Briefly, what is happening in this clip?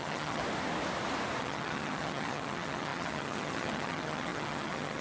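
Ergolz river in flood.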